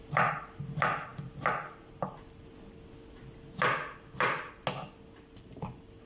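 Kitchen knife cutting a boiled beetroot on a wooden cutting board: sharp chops against the board, four in a row about half a second in, then after a pause three more, each about two-thirds of a second apart.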